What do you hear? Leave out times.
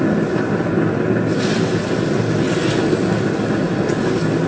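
Meat pieces sizzling in hot oil in a steel wok as they are sautéed, with a spatula now and then scraping against the pan.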